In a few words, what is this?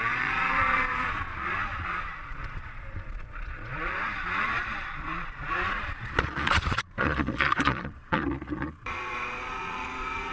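snowmobile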